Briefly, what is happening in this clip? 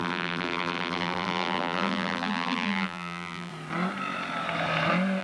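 Race car engine running at high revs on a hillclimb. Its pitch climbs slightly.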